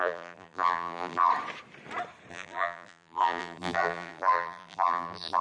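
A dog barking repeatedly, about ten short barks at a steady pace of under two a second.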